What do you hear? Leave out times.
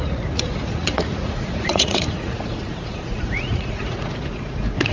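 Sharp clicks and taps of pliers and small metal parts as a chainsaw magneto's capacitor lead is worked loose.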